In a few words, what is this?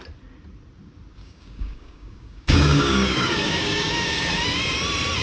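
power tool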